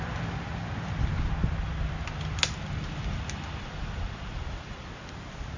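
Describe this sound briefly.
Dry branches being snapped by hand for firewood.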